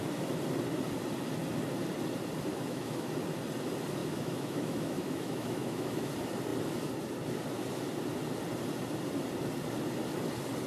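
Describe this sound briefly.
Hot air balloon's propane burner firing continuously, a steady even blast heating the air in the upright envelope for take-off.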